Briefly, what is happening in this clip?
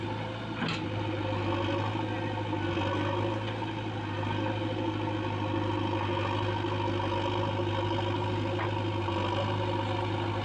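Diesel engines of a JCB 3DX backhoe loader and a tractor running steadily at close range while the backhoe loads soil into the tractor's trolley.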